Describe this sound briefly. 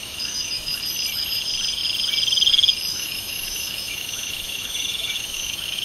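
A chorus of insects chirping.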